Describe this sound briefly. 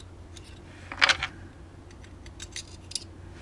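Tweezers and a pick clicking and scraping on a thin metal RF shield can as it is pried off a circuit board.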